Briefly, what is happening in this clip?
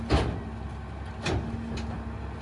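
Rear-load garbage truck's diesel engine running steadily at a raised idle while trash is loaded, with repeated sharp clanks and bangs.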